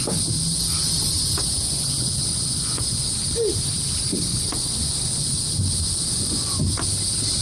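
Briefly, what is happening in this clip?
Steady evening insect chorus, a high, even trilling in two bands, with a few faint scattered clicks and knocks.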